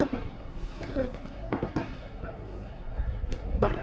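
Paintball markers firing in scattered, irregular pops, about six in four seconds, the loudest near the end, with players' voices calling out in the background.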